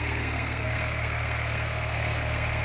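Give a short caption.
LMTV's Caterpillar 3116 inline-six turbo diesel idling steadily at low idle, with a steady hiss and a faint thin whine over the engine note.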